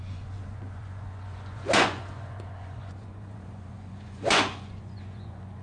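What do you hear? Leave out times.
Three golf shots.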